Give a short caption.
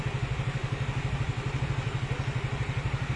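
Small motorcycle engine running steadily with a fast, even pulse as the bike is ridden.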